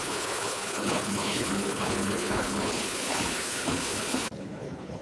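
Treadmill running: a steady motor hum under the noise of the moving belt. The sound turns duller about four seconds in.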